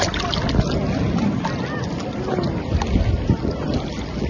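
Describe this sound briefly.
Sea water splashing and lapping right at the microphone, with wind buffeting it and sharper splashes now and then.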